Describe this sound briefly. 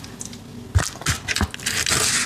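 Chef's knife slicing beef tongue on a plastic cutting board: irregular sawing strokes through the meat with sharp taps as the blade meets the board.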